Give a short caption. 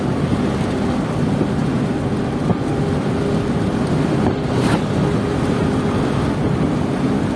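Truck cab interior while driving: the diesel engine running steadily at cruise under a constant rumble of road and wind noise, with a faint held engine tone and a few brief knocks from the cab.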